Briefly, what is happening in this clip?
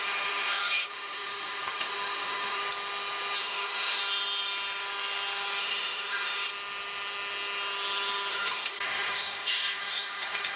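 Thickness planer of a combination woodworking machine running with a steady motor whine, its cutterhead planing boards as they feed through, with a hiss of cutting that comes and goes.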